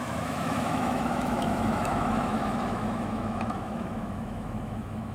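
The 1961 Cadillac Series 62's 390 cubic-inch V8 running as the convertible drives past and pulls away, engine and tyre noise swelling about one and a half seconds in and then slowly fading.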